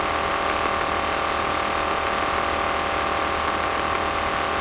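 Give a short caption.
Steady drone of an RV-9A light aircraft's piston engine and propeller in cruise flight, heard from inside the cockpit, holding the same pitch throughout.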